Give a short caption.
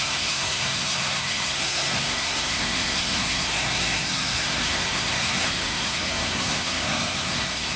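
Bead-insulation injection machine running steadily, with air and insulation beads hissing through the hose and gun into the wall cavity.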